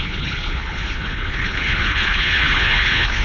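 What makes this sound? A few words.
wind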